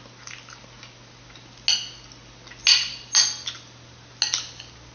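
Metal spoon clinking against a ceramic bowl, four sharp ringing clinks in the second half, the loudest about three seconds in.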